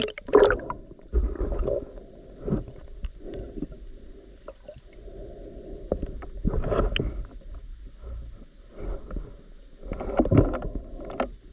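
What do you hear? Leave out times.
Muffled underwater water noise heard through a submerged camera housing: water sloshing and rushing past in uneven surges.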